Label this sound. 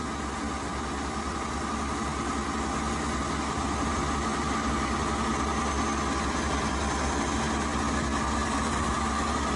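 diesel engine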